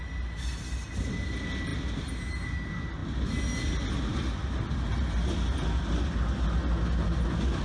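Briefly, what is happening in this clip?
Two CSX diesel-electric locomotives hauling a freight train approach and pass close by: a deep engine rumble that grows steadily louder.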